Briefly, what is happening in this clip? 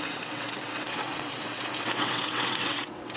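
Stick (arc) welder laying a weld on steel square tubing: a steady crackle and sizzle of the arc.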